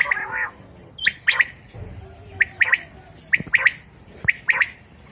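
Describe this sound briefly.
Quails calling from covered cages: many short, sharp call notes in quick runs, several birds overlapping.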